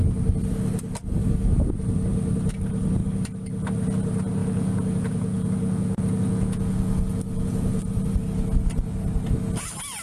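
Handheld grinder running steadily as it trims the front wheel-well lip for tire clearance, over a steady low motor hum.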